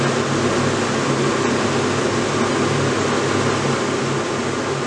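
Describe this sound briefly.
Steady hum of a fan.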